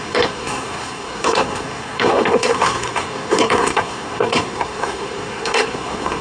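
Steel pliers and hand tools clinking as they are picked out of a metal tool-chest drawer and set down on a wooden workbench: a string of sharp clanks and clatters, about a dozen, some in quick pairs.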